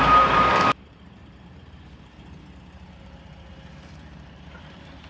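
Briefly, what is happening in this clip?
Heavy demolition machinery, an excavator and a diesel dump truck, running loud and steady.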